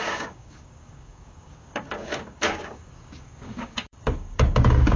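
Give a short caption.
Clunks, knocks and scrapes of a steel bed rack being handled and set onto a Toyota Tacoma's bed deck rail.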